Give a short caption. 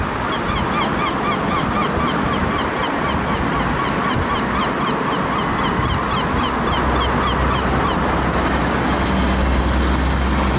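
Steady road traffic noise.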